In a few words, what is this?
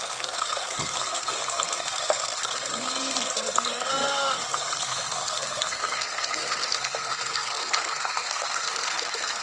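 stream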